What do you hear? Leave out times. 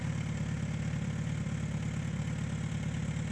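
Kawasaki Z900RS's inline-four engine idling steadily through a K-Factory CSR aftermarket exhaust.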